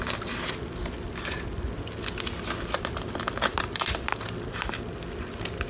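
Clear plastic photocard binder sleeves crinkling and rustling as a round photocard is slid into a pocket, with a few sharp clicks about three and a half to four and a half seconds in.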